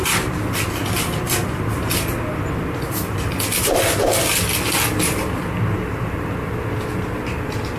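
Thin plastic bag crinkling now and then as a kitten moves about inside it and a cat noses at it, with two sharp knocks close together about halfway through.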